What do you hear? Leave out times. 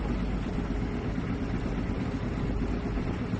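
An engine running steadily at an even idle, with water churning and splashing around a hand-held net of milkfish fingerlings.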